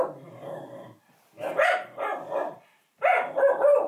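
Dog barking at a monkey hand puppet she dislikes: one bark at the start, a few more a little before the middle, then a quick run of barks in the last second.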